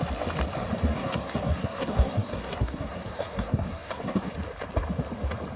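Water splashing and churning from a swimmer's quick front-crawl strokes, with irregular sharp slaps of the arms hitting the water, which ease off near the end. Low wind rumble on the microphone runs underneath.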